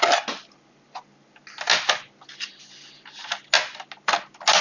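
Plastic bottom cover of an HP laptop being fitted back onto the case by hand: a string of sharp plastic clicks and knocks as it snaps into place, the loudest about two seconds in and twice near the end.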